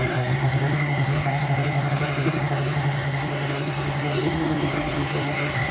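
Suzuki outboard motor running at steady towing speed, a continuous engine hum with a thin high whine above it that climbs slightly at the start and then holds.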